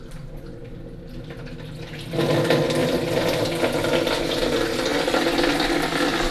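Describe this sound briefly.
Quarter-turn kitchen mixer tap turned on, water running from the spout into a stainless steel sink.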